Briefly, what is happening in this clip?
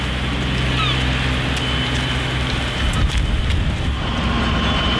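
Construction-site machinery running steadily with a low engine hum.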